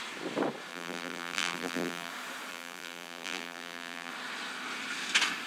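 A John Deere 6250R tractor's six-cylinder diesel running steadily under load as it pulls a Massey Ferguson 2270XD large square baler through straw, with a short sharp stroke from the baler about every two seconds. The loudest stroke comes near the end.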